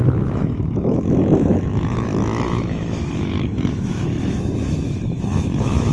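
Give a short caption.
Several pit bikes' small single-cylinder engines racing around a dirt motocross track, revving up and falling back in pitch over and over as the riders accelerate and ease off, the sound of the engines overlapping.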